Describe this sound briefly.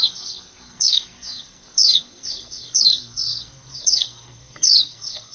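A Lombok kecial (white-eye) calls repeatedly as a masteran lure call.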